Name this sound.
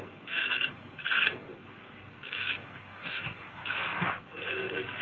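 straight razor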